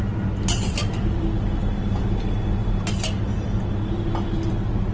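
A steel ladle clinking a few times against steel pans while scooping and pouring stock, over a steady low hum.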